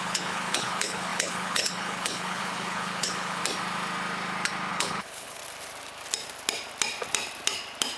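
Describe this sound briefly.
Hammer striking a caulking iron to drive tow into the seams between logs.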